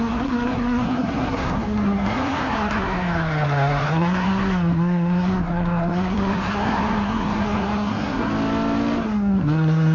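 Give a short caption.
Toyota AE86 drifting, heard from inside the cabin: the engine revs climb and drop again and again as the throttle is worked, over tyres squealing.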